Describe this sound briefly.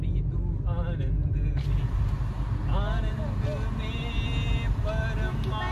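Steady low rumble of a car's engine and tyres heard from inside the cabin while driving through a road tunnel.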